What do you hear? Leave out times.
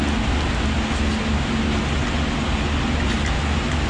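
Steady low hum and hiss of shop background noise, with a few faint metal clicks as a roll pin is pressed into the power steering control valve sleeve.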